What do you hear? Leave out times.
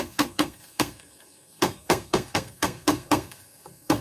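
Rubber mallet tapping a sliding-door track down onto a wardrobe panel.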